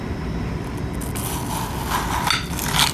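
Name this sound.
spoon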